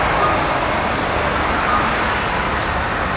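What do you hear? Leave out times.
Road traffic on a busy city street: cars and vans passing steadily.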